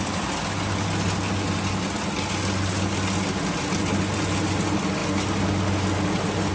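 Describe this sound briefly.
Rice combine harvester running steadily as it cuts through the field, a continuous engine hum.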